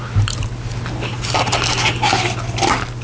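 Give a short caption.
A person eating a Dairy Queen mini Blizzard (soft-serve ice cream with mix-ins) by the spoonful: close-up wet chewing and mouth clicks.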